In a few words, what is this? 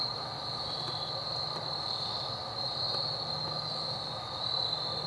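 insects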